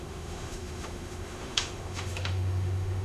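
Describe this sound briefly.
Scattered small plastic clicks and rustles of gloved hands fitting ignition coil wiring and connectors.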